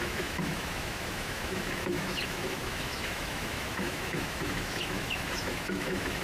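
House sparrows giving short, scattered chirps, with a few soft knocks among them, the loudest right at the start.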